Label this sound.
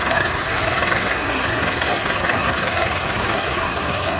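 tractor engine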